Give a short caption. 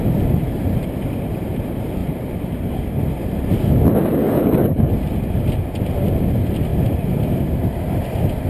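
Wind buffeting the microphone of a camera riding along on a road bicycle at speed.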